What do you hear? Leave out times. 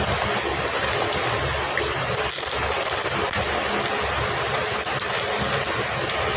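Packing tape being picked at and peeled off a small cardboard box, with scattered sharp clicks and short crackly tearing bursts as the tape and cardboard are handled.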